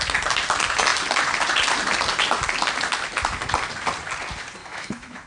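Audience applauding: many hands clapping together, starting all at once and dying away over about five seconds.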